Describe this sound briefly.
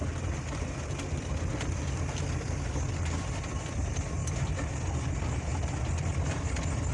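Engine and road rumble of a 1990 Daihatsu Zebra under way, heard from inside the cabin, running steadily.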